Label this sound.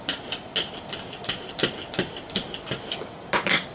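ink tapping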